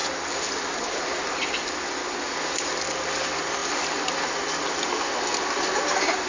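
Steady rushing background noise, with a single sharp click a little under three seconds in.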